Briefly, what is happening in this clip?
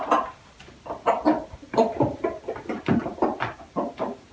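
Chickens pecking and scratching about in loose straw on a wooden floor.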